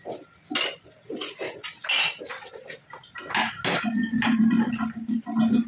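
Metal ladle stirring soup in a cooking pot: irregular clinks and scrapes against the pot, loudest about one and a half seconds in. A steady low hum comes in about three and a half seconds in.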